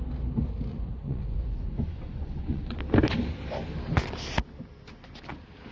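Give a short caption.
Pickup truck engine idling, heard from inside the cab.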